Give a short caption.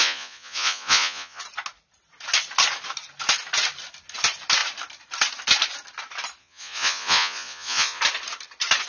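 Wooden hand loom in use.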